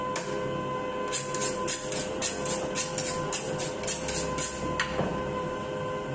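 Butcher's knife being honed on a sharpening steel: a quick, even run of about twenty metallic strokes, about six a second, that starts about one and a half seconds in and stops about four and a half seconds in.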